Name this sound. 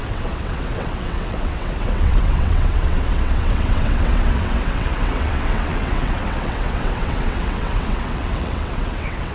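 traffic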